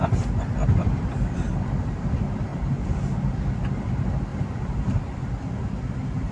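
Ford Everest heard from inside the cabin while driving: a steady low rumble of engine and tyre noise on a road test after a cylinder head replacement.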